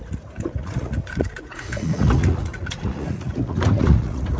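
Wind buffeting the microphone on an open boat at sea, a low uneven rumble that grows stronger about two seconds in, with a few light knocks.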